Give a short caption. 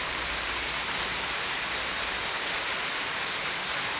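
Light rain falling on tree leaves and palm fronds: a steady, even hiss.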